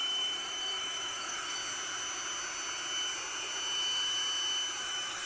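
Handheld cordless leaf blower running steadily at full blast, its rushing air mixed with a steady high-pitched whine from the motors and propellers of a Parrot Mambo mini quadcopter hovering in the airstream.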